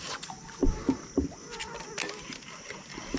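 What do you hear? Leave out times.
Kayak sounds.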